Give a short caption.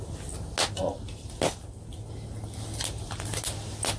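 Open wood fire crackling, with a few sharp pops.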